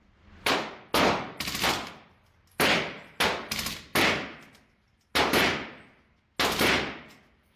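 Gunshots at an indoor shooting range: about nine sharp shots at irregular intervals, some in quick succession, each followed by a long echoing decay.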